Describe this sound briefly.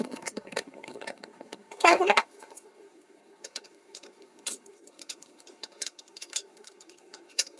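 Small metal and plastic parts of an opened vintage tuner clicking and rattling as they are handled, in irregular bursts.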